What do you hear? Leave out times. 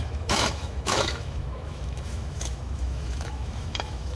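Sharp clicks and snaps in four short clusters of several each, over a steady low rumble, as a man works by hand among young corn plants.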